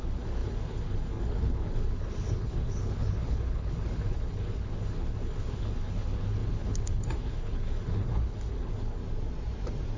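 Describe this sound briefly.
Car cabin noise while driving: a steady low rumble of engine and tyres heard from inside the car.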